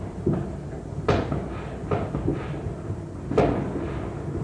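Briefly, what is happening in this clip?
Muffled New Year's Eve firecracker and firework bangs, heard from indoors at irregular intervals, about six in all.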